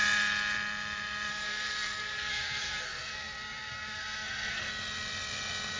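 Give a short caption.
Homemade coaxial radio-controlled model helicopter with a Webra 50 two-stroke glow engine in flight: a steady high-pitched engine whine over the rotor noise.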